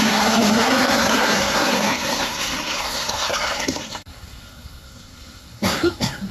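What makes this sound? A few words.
water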